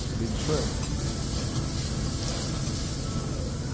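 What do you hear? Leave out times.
Food sizzling on a hibachi griddle, a steady hiss.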